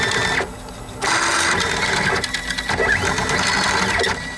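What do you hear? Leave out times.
Homemade CNC machine's stepper motors, salvaged from 5-inch floppy drives and run at 30 V at their top speed, buzzing and whining as they turn the threaded-rod lead screws to trace letters.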